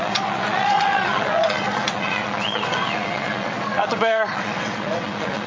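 Fire department aerial ladder truck's engine running steadily, with people's voices chattering over it and scattered sharp clicks. A brief pitched sound cuts through about four seconds in.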